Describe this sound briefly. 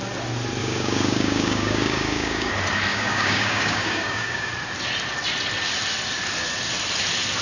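Hot oil crackling and sizzling as banana fritters deep-fry, over the running engines of passing motorbikes.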